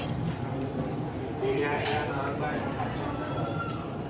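A steel spoon clinking once on a steel plate about halfway through, over indistinct background voices.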